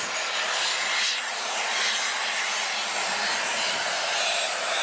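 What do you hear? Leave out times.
Light super stock pulling tractor's turbocharged diesel engine running flat out under load while dragging the weight-transfer sled.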